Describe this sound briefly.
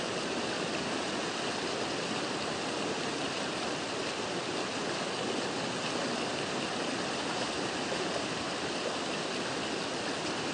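Steady rushing of a fast-flowing river running over rapids.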